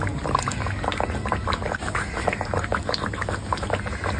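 Thick banana halwa bubbling and popping in ghee in a kadhai on the stove, with many small irregular pops throughout.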